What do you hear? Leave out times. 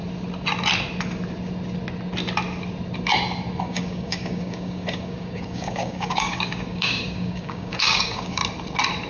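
Screwdriver turning out the small screws of a plastic amber marker-light lens: a run of irregular small clicks and ticks of metal on screw heads and plastic. A faint steady hum sits underneath.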